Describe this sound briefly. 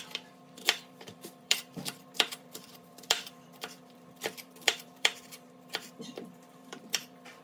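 Chef's knife slicing a green bell pepper on a wooden cutting board.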